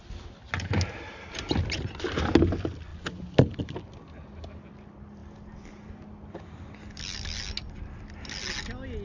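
Knocks and clatter of fishing gear being handled on a bass boat's deck, then the steady hum of the bow-mounted electric trolling motor from about three and a half seconds in. Two short whooshes near the end come as a spinning rod is cast.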